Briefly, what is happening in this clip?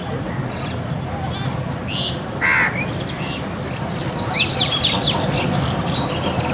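Birds chirping and calling.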